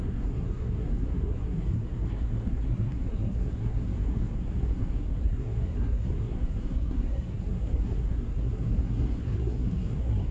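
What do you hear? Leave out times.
Steady low rumbling drone of a large passenger ferry's engines carrying across the water as the ship passes.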